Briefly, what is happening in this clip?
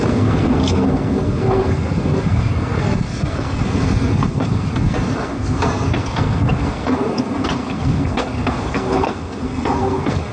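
Train running slowly along jointed track: a steady low rumble with irregular clicks and knocks as the wheels pass over the rail joints.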